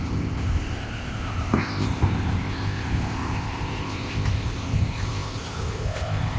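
Steady low rumble of motor vehicles and road traffic, with a faint brief rising whine about one and a half seconds in.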